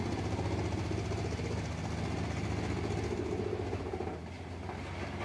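Wood chipper's engine running steadily, a low even drone.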